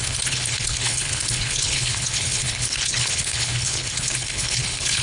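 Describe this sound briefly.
Falling snow pattering: a dense, steady stream of fine, high ticks and crackle, over a faint steady low hum.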